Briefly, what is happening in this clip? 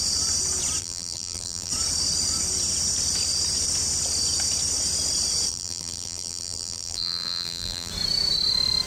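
Dense, steady, high-pitched chorus of insects.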